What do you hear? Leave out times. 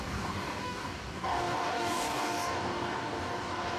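CSX double-stack intermodal freight train at a road crossing.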